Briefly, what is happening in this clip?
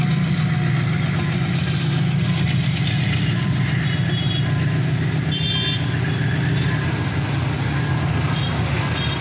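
WDG-6G diesel locomotive hauling a goods train, its engine running with a steady low rumble. It sounds its horn in short blasts.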